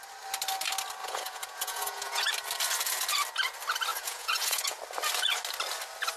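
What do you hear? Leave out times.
Plastic wrapping and packing material rustling and crinkling as it is handled, with scattered sharp clicks and snaps.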